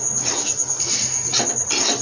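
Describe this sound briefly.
Metal spatula scraping and stirring dry semolina and peanuts around a metal kadai in irregular strokes, keeping the semolina moving so it doesn't catch on the bottom while it dry-roasts. A steady high-pitched whine sounds underneath.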